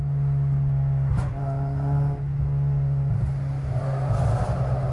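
Honda Civic Si's K24 2.4-litre four-cylinder with a PLM downpipe and crackle-map tune, heard from inside the car in a tunnel. The exhaust holds a steady drone with one sharp crackle about one and a half seconds in, then turns raspier near the end.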